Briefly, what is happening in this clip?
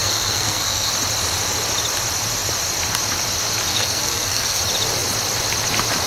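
Steady, high-pitched insect chorus holding two close pitches.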